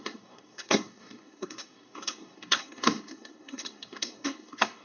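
Irregular clicks, taps and light knocks of a pistol being handled and worked apart on a tabletop, with a small screwdriver at it, after its screw has been taken out. The sharpest clicks come about a second in and about three seconds in.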